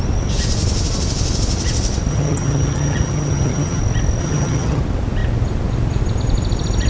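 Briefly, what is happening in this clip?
Summer outdoor ambience of insects and birds.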